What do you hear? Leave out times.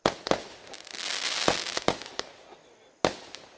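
Stienen Pyro Parade fireworks cake firing shot after shot.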